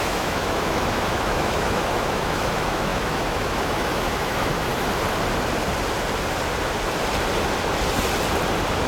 Gushan, Kaohsiung - The sound of the waves
鼓山區 (Gushan), 高雄市 (Kaohsiung City), 中華民國